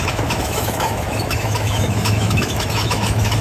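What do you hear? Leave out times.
D60 crawler bulldozer's diesel engine working under load as it pushes stone, with clanks and scrapes from the tracks and blade.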